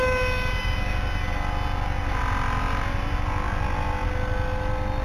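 Electric Super Mega Jet motor and propeller of a foam RC F-35 in flight, a high whine that drops slightly in pitch and fades as the plane passes at the start, then grows again about two seconds in and holds steady. Wind rumbles on the microphone underneath.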